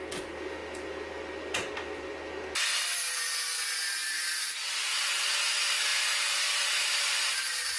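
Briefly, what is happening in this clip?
Angle grinder grinding the steel of a machete blade clamped in a vise: a steady, harsh hiss with a faint motor whine, broken by a few short pauses.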